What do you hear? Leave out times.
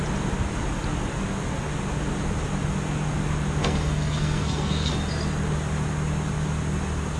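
Cruiser motorcycle engine idling steadily.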